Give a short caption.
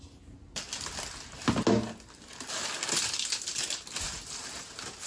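Frozen zip-top freezer bags and plastic packaging rustling, crinkling and knocking as they are handled.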